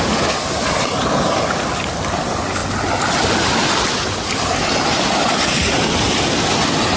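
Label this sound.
ocean waves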